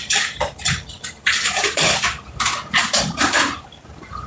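Irregular clicks, knocks and rustles of objects being handled, with one louder knock about two seconds in and a quiet gap near the end.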